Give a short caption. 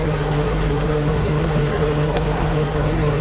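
Steady low electrical mains hum on a quiet recording.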